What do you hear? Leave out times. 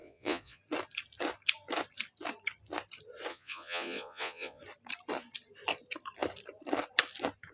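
A person chewing big mouthfuls of chicken biryani eaten by hand, with a rapid, continuous run of wet smacking clicks from the lips and mouth.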